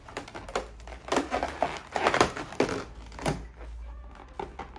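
Inflated latex balloons rubbing and squeaking against each other as hands press and twist a black mini globe balloon onto a cluster of small black balloons. It comes in irregular bursts for about four seconds, then goes quieter.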